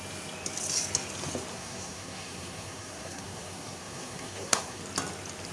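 Metal spatula stirring and spreading paste through curry gravy in an aluminium karahi, over a steady sizzle from the pan. There are a few light clicks, then two sharper knocks about half a second apart near the end, as the spatula strikes the pan.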